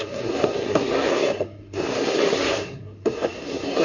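Plastic disc cones being slid and scraped across a tile floor as they are shuffled, in three stretches of scraping of about a second each.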